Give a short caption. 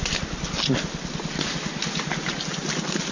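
Footsteps of several people walking on a wet, muddy forest trail.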